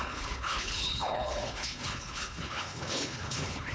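A large dog barking in short, repeated bursts, with some whining in between, as it jumps up at a pet gate. The barking is agitated wariness toward a stranger.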